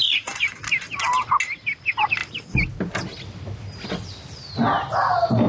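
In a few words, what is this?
birds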